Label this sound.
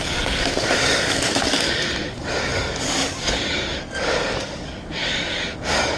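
breathing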